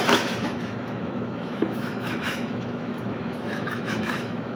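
Kitchen knife cutting and scraping through a fish on a plastic cutting board, in a few short rasping strokes: right at the start, about two and a half seconds in, and again around four seconds.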